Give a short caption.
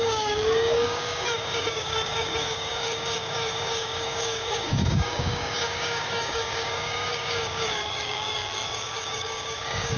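Handheld mini rotary grinder running at high speed with a steady high-pitched whine, grinding down the depth gauges (rakers) of a chainsaw chain. Its pitch sags briefly a few times as the tool is pressed against the chain.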